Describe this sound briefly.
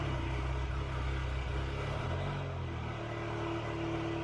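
Volkswagen Golf R (MK7) turbocharged 2.0-litre four-cylinder idling on a cold start, its idle pitch wavering slightly. It runs without the nasty noise it used to make, a cure the owner puts down to the new camshaft spool valves.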